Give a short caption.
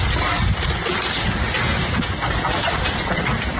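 Tall concrete chimney giving way at its base and toppling.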